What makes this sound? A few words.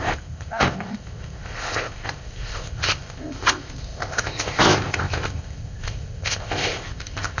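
wood veneer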